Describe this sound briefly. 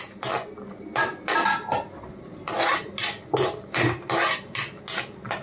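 A steel spatula scraping and clinking against a metal kadai, stirring cashews frying in ghee.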